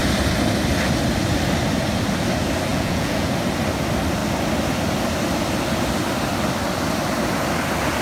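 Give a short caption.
Ocean surf washing onto a beach in a steady rush, with wind on the microphone.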